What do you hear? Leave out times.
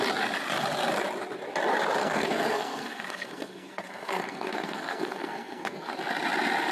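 Skateboard wheels rolling over the concrete of a skatepark pool, a rough continuous rumble that swells and fades as the board carves and turns.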